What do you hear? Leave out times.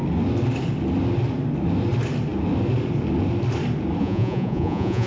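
Loud recorded show soundtrack in a low, rumbling, train-like passage.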